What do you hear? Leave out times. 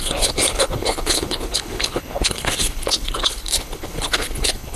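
Close-miked chewing and lip-smacking of a person eating braised chicken, many quick irregular wet clicks and smacks.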